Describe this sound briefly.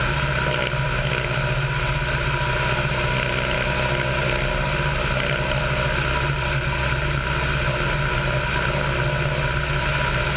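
Biplane's piston engine and propeller droning steadily in flight, with wind rushing over a microphone on the upper wing.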